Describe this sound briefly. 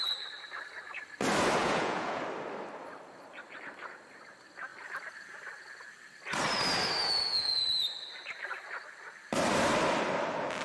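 Consumer artillery shells fired one after another from a mortar tube. Each cycle has a sudden loud report with a falling whistle.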